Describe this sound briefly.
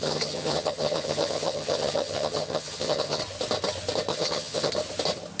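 Fried rice being stir-fried in a wok.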